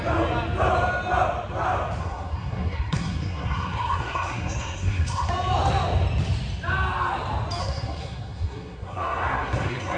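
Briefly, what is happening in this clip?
Indoor volleyball play in a gym: the ball struck and hitting the hardwood floor again and again, with players and spectators shouting. Everything echoes in the hall over a steady low rumble.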